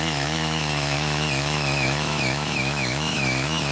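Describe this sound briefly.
Small 5 HP petrol engine of a mini rotary tiller running under load as its six rotary tines churn orchard soil.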